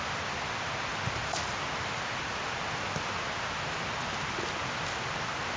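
Steady rushing outdoor hiss, with one sharp snap a little under one and a half seconds in and a couple of fainter clicks around it.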